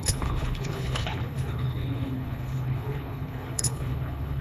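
Crisp flatbreads handled on a banana-leaf plate: a few light taps and crinkles, three of them sharper, over a steady low hum.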